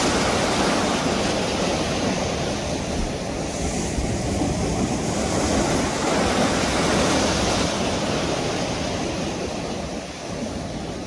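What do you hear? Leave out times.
Ocean surf: a continuous rush of breaking waves, with wind on the microphone.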